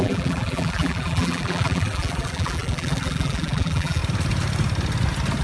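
Small motorcycle engines running steadily as the bikes ride slowly over rough grass.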